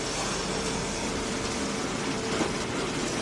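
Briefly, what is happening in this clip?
Concrete mixer pump running with wet concrete in its mixing drum.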